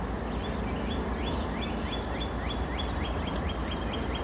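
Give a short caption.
A loaded freight train rolling past.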